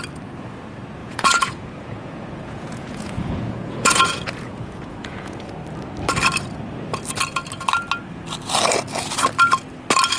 Sound effects > Other
Splott - Rusty Metal Scuffs - Splott Beach Costal Path
fieldrecording, splott, wales